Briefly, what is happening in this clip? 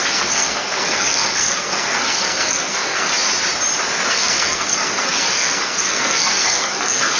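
Double-wall 9 oz paper cup forming machine running.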